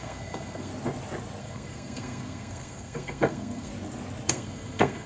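Stainless-steel ladle stirring oats into simmering vegetables in a non-stick kadai, with a few light knocks of the ladle against the pan, the two sharpest near the end.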